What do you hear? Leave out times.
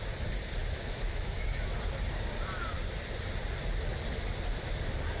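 Steady low outdoor rumble with a few faint, short bird calls.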